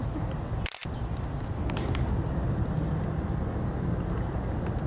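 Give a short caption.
Steady low outdoor rumble, like distant traffic and wind.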